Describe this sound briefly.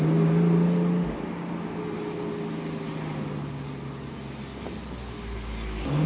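BMW M4's twin-turbo straight-six heard from inside the cabin, accelerating through the gears: the engine note climbs and drops back at each upshift.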